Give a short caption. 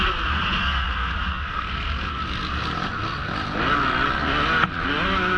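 2017 KTM XC-W 150's two-stroke single-cylinder engine running hard under race throttle, heard from the rider's helmet, its pitch rising and falling with the throttle.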